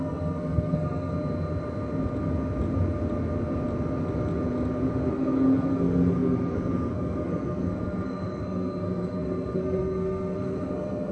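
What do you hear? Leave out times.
ÖBB class 1116 Taurus electric locomotive running, heard from inside its driver's cab: a steady rumble of wheels on rail under an electric whine whose tones slowly shift in pitch. A few sharp clicks come through.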